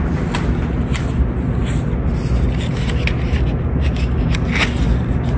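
Footsteps along a carpeted corridor: soft scuffs and light clicks about every two-thirds of a second, over a steady low hum.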